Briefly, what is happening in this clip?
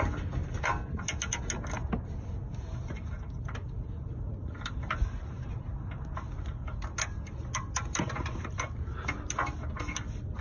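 Scattered metallic clicks and clinks, some in quick bunches, from a socket wrench turning and unscrewing an old oxygen sensor from the exhaust. A steady low rumble runs underneath.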